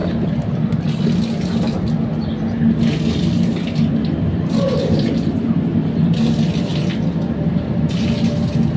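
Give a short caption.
Ballast tank cleaning water running and splashing out of a tanker's hull, in uneven rushes. A steady low hum sits underneath.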